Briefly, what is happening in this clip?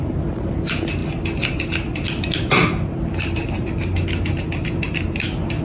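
Hair-cutting scissors snipping close to the microphone in quick runs of crisp snips, broken by short pauses.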